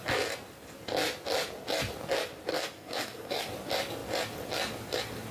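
Close-miked chewing of a mouthful of sawn Russian chalk (melovoy): dry, crunchy bites in a steady rhythm of about two and a half a second.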